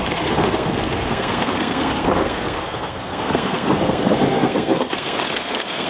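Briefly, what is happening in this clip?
Steady rush of wind on the microphone and a Flexible Flyer Yankee Clipper sled sliding fast over snow-packed road.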